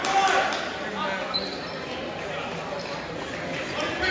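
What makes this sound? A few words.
basketball game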